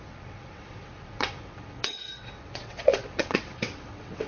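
Clinks and knocks of glassware and jars being handled on a kitchen counter: one sharp, ringing clink about two seconds in, then a quick run of light taps.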